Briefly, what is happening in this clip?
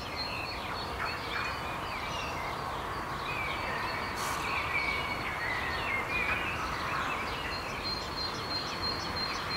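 Many birds chirping and calling in a dawn chorus over a steady low background hum, with a thin high tone coming and going.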